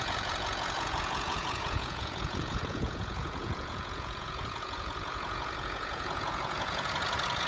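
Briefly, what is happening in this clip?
International T444E 7.3-litre V8 turbo-diesel idling steadily with its diesel clatter.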